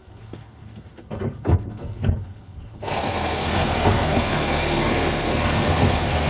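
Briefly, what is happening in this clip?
A few sharp knocks and clunks.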